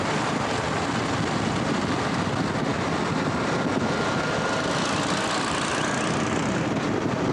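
Steady running noise of a vehicle on the move, with a continuous rush of wind over the microphone and a faint thin whine in the middle.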